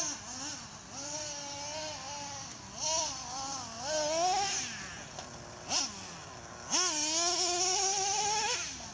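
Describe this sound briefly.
Traxxas Revo 3.3 nitro RC monster truck's small two-stroke glow engine revving in repeated bursts, its high whine rising and falling as the throttle is opened and eased off.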